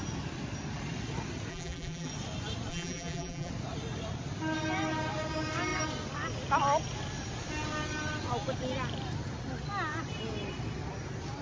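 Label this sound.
traffic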